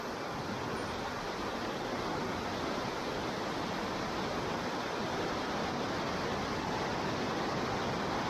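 A steady rushing noise that grows slowly louder.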